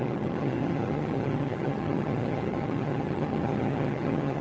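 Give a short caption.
Steady, loud drone of running ventilation fan machinery: a low hum with a fainter, higher whine held over it.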